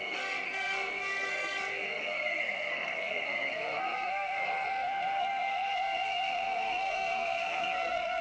Protests in Zagreb, 3 March (4) - against the corrupted neoliberal system
marching towards the crucial locations of power: the National bank, the headquaters of the ruling conservative party, national television, newspapers, police, powerfull corporations...
City of Zagreb, Croatia, 3 March 2011